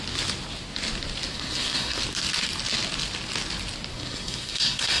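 Clear plastic wrap crinkling and crackling as it is slit with a small knife and pulled open by hand, with a few sharper crackles near the end.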